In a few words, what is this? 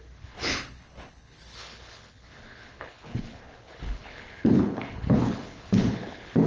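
footsteps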